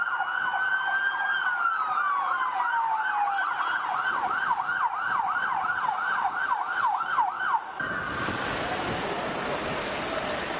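Police siren sounding: a slow wail that rises then falls, overlaid by a fast yelp of about three sweeps a second. Both cut off suddenly about eight seconds in, leaving street traffic noise.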